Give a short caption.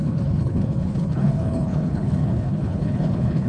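Cabin noise of a jet airliner climbing after takeoff: a steady low rumble of engines and airflow, with faint steady engine tones above it.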